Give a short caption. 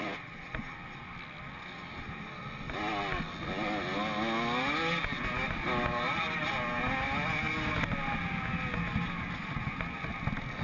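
Motocross dirt bike engine heard from on board, revving up and falling back over and over as the rider accelerates, shifts and backs off around the track.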